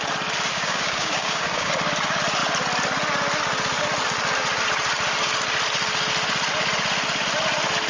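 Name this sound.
power trowel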